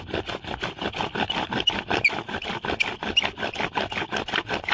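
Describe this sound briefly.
Bow drill spun hard and fast.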